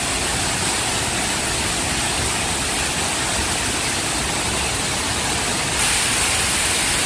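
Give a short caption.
Large waterfall crashing onto rocks: a loud, steady rush of falling water with a deep rumble underneath.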